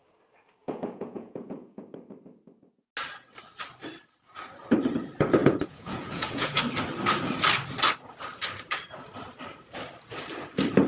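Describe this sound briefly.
Repeated irregular knocks of a mallet tapping a large ceramic wall tile to bed it into fresh mortar.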